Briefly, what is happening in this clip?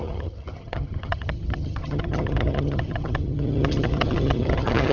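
Wind buffeting a head-mounted action camera's microphone during a fast mountain-bike descent, mixed with the rattle and clatter of the bike and its tyres over a dirt trail.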